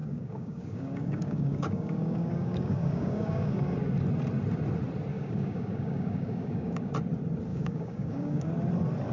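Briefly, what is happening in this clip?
Car engine and road noise heard from inside the cabin while driving.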